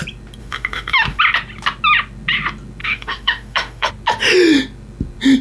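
A person laughing: a loud burst at the start, then a run of short, breathy, high-pitched giggles a few tenths of a second apart, ending in one longer falling laugh about four and a half seconds in.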